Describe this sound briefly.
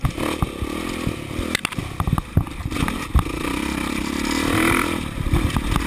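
Dirt bike engine running hard, revving up and falling back repeatedly as the rider accelerates and shuts off along a rough trail, with frequent clattering knocks from the bike over the bumpy ground.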